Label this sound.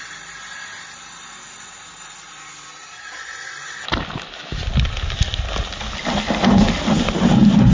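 cordless drill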